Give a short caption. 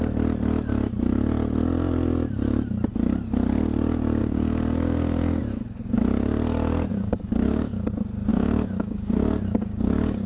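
Linhai 400S Dragonfly ATV engine running through a cheap aftermarket fake Akrapovic exhaust while the quad is ridden. The revs rise and fall with the throttle.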